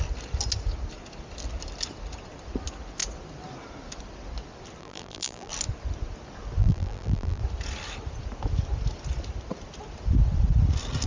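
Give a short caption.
Metal carabiners of via ferrata lanyards clicking and clinking against the steel safety cable as a climber moves along it.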